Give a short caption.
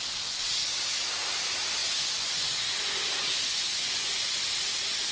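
Dry ice blaster spraying compressed air and ground dry ice through a broad nozzle at about 80 PSI onto a vehicle frame: a continuous loud, high hiss that shifts a little in tone now and then.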